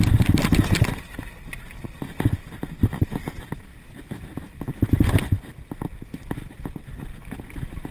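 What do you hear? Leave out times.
Mountain bike ridden fast down a dirt singletrack: the bike rattling and clattering over bumps, with tyre noise and a low wind rumble on the microphone that swell in louder stretches.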